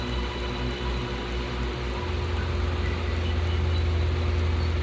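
Small electric pump motor humming steadily while it feeds dye through a hand-held nozzle; the low hum grows louder about two seconds in.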